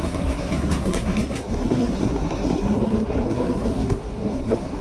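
Kalka–Shimla narrow-gauge toy train running, heard from inside a passenger coach: a steady rumble with wheels clicking over the rail joints now and then.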